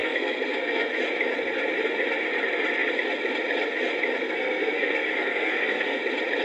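Alco diesel engine sound from a Zimo MX696V sound decoder, played through the small speaker of an LGB G-scale White Pass & Yukon model locomotive: a steady engine drone.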